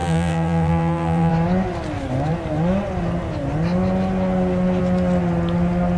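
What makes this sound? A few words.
engine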